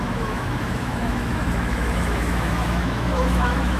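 City street traffic: a vehicle engine running with a steady low hum, with scattered voices from people at pavement café tables.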